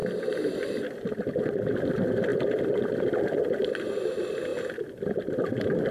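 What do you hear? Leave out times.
A scuba diver breathing through a regulator, heard underwater.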